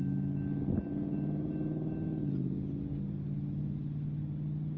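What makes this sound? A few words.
crossing bell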